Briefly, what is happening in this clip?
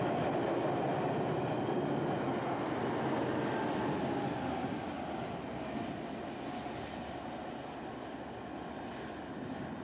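MBTA Orange Line subway train running past on surface track: a loud, steady rumble and clatter of wheels on rail.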